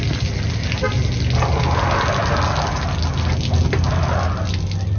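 Water spattering steadily onto concrete as a waterlogged reverse osmosis storage tank is drained through its outlet, pushed out by the air pumped into the tank.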